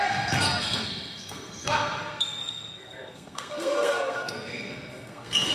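Pickup basketball game on a hardwood gym floor: the ball bouncing, sneakers squeaking in short high notes, and players calling out, all echoing in the large hall.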